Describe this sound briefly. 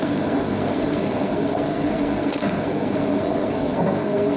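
African elephant feeding, its trunk tearing and pulling at dry grass: scattered snaps and rustles over a steady low hum.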